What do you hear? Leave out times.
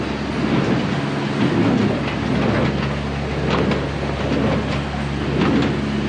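Large square baler running on a test after knotter maintenance.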